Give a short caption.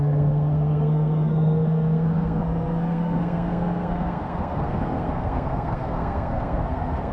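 Car engine running at low revs on part throttle, its note rising slowly as speed builds.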